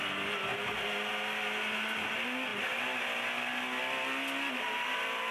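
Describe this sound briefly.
Alfa Romeo 156 S2000 touring car's 2.0-litre four-cylinder racing engine heard from inside the cockpit at full race pace, the revs climbing through each gear and dropping sharply at each upshift.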